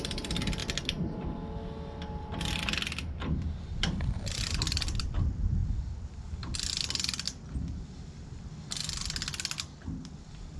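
Torque wrench ratchet turning a rear hub's nylon-insert lock nut on a Dana 70/80 axle, too tight from the nylon insert to spin down by hand. It gives a fast run of pawl clicks on each swing, five or six bursts about two seconds apart, over a steady low rumble.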